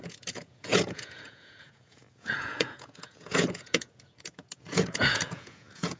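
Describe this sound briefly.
Utility knife cutting through car floor carpet and its felt padding, with rustling and tearing as the padding is worked loose: irregular short strokes, some in quick runs.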